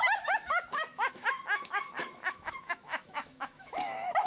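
High-pitched laughter in quick, repeated bursts, each one rising and falling in pitch, from a woman cracking up.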